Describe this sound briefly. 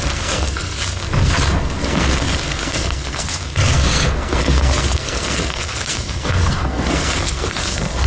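Reformed gym chalk being squeezed and crushed in bare hands, crumbling into powder: soft, irregular crunching in uneven bursts, with a few louder squeezes.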